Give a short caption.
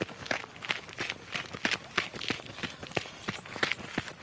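Footsteps of a hiker walking uphill on a dirt and rock trail: a steady run of short scuffs and steps.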